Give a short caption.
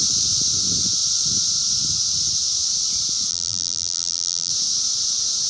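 Chorus of Brood X 17-year periodical cicadas (Magicicada), a loud, steady, high-pitched drone that never lets up, with an uneven low rumble underneath.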